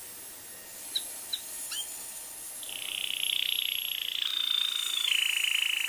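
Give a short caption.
High-pitched trilling and chirping tones, with no router motor heard.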